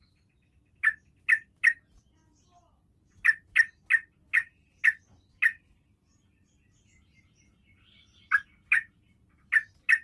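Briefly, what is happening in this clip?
Yellow-vented bulbul (trucukan) giving its basic call: short, sharp, loud notes in quick groups of two to four, broken by two brief pauses.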